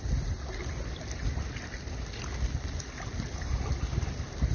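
Rain falling on a river in a steady hiss of drops, with wind buffeting the phone's microphone in low rumbling gusts, the strongest just after the start and again near the end.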